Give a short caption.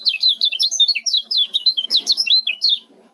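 Kecial kuning (lemon-bellied white-eye) giving its fast, tightly packed 'ciak' chirping.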